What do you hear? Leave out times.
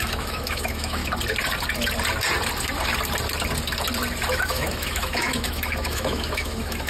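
Raw eggs pouring in a thick stream from a steel bowl into a steel mixer bowl, splashing and spattering onto the wire whisk. A steady low hum runs underneath.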